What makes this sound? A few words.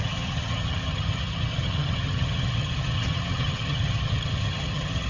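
diesel engine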